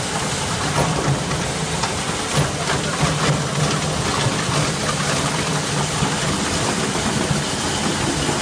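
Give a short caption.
Pipe recycling machinery running: belt conveyors carrying shredded steel-wire-reinforced pipe, with the shredder and crusher line giving a loud, steady mechanical noise.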